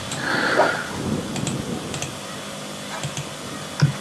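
Computer mouse clicks: two sharp clicks close together at the start and one more near the end, with a soft brief noise between them.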